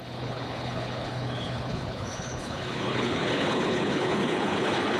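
Class 90 electric locomotive hauling a passenger train along the track, its rumble growing louder about three seconds in. A steady low hum fades out as the train noise swells.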